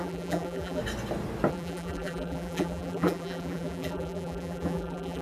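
Light, scattered crunches and crackles of crispy fried hash browns as fingers break off pieces and they are eaten, about seven small crunches spread over several seconds.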